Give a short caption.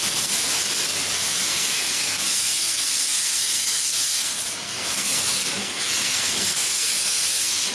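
Narrow-gauge steam locomotive pulling away.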